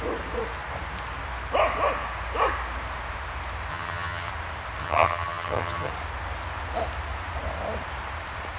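English setter puppies giving several short barks and yips as they play, the loudest one about four and a half seconds in, with quieter yips between. A steady low rumble runs underneath.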